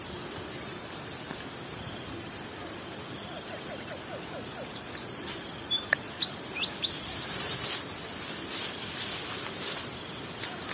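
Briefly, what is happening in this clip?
Steady high-pitched drone of insects.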